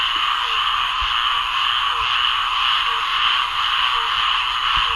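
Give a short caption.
Florida swamp chorus of frogs calling: a dense, steady mass of high calls, with a short lower call repeating at an even pace beneath it.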